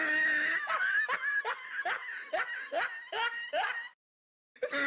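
Loud laughter: a held opening sound, then quick rhythmic bursts of about three a second. It breaks off about four seconds in, and the same laugh starts over after a half-second gap.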